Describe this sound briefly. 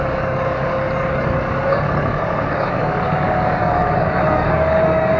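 John Deere utility tractor's diesel engine running steadily under working load as the tractor drives back and forth with its loader bucket spreading clay material, with a steady whine over the engine hum that shifts pitch a few times.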